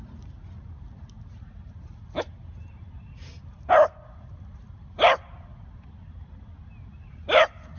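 Beagle puppy barking at a slinky toy: four short single barks a second or more apart, the first one weaker and the last three loud.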